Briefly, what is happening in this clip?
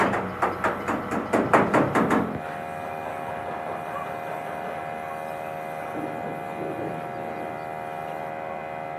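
Hammer blows on metal.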